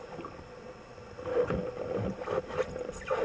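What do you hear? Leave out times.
Underwater sound through a diver's camera.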